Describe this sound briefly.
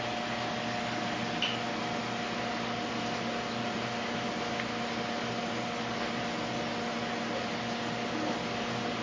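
Steady hum of a large aquarium's pumps and filtration: a constant mechanical drone with a steady hiss.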